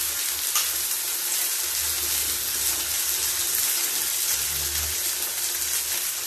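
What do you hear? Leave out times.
Omelette mixture frying in a hot pan: a steady sizzle as beaten eggs go in over tomatoes, onions and green pepper, with a few light clicks of a utensil.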